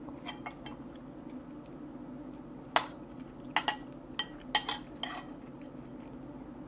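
Metal spoon clinking against a ceramic soup bowl: a few faint taps about half a second in, then a series of sharp clinks from about two and a half seconds in.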